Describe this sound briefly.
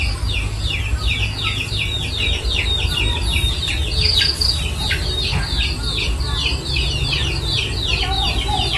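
Dense, continuous high-pitched chirping.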